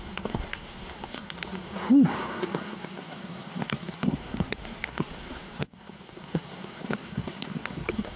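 Steady rain falling on creek water, with scattered sharp ticks of drops striking close by, on the kayak or gear. A brief low hum-like voiced sound comes about one and a half seconds in.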